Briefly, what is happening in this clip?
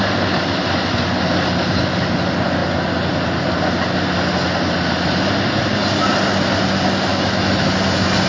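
Caterpillar D10N dozers and 651E scrapers working together on an earthmoving cut.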